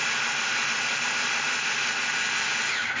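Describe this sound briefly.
Electric hand blender on a jug attachment running steadily with a high motor whine, blending a thick banana and milkshake mix.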